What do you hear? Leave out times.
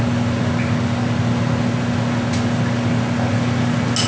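Steady low hum under even background noise.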